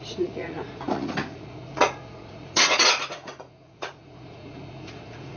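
Metal pots and utensils clinking and clattering at the stove, with a loud clatter lasting about half a second about two and a half seconds in.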